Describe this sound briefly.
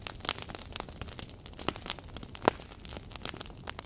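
Crackling fire.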